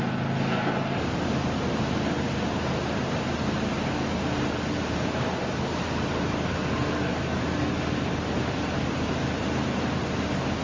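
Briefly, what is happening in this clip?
Plastic film washing and recycling line running: a steady, loud din of motors and machinery with a low hum.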